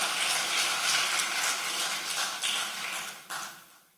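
Audience applauding, a dense patter of many hands clapping that fades away about three and a half seconds in.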